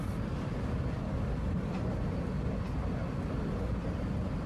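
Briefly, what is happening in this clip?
SEPTA Silverliner IV electric multiple-unit railcar running at speed, heard from inside the car: a steady rumble of wheels on the rails with a faint high whine over it.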